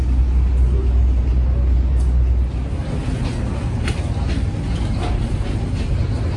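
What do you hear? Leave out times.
Airport ambience.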